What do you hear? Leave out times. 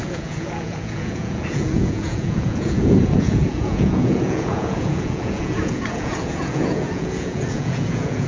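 Outdoor ambience: wind rumbling on the microphone, swelling and fading, with indistinct voices in the background.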